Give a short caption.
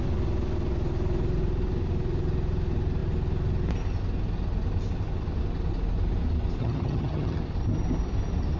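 Single-deck bus engine and road noise heard from inside the passenger saloon while the bus is driving, a steady low rumble.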